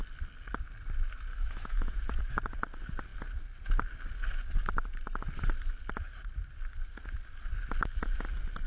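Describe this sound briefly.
Mountain bike ridden fast down a dirt forest trail, heard from a camera on the handlebars: a constant rumble of wind and tyre noise with frequent sharp knocks and rattles as the bike goes over bumps and roots.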